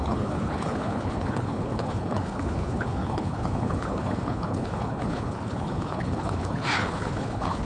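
Steady, low outdoor background noise at the water's edge, with faint scattered ticks and one brief, sharper sound about six and a half seconds in.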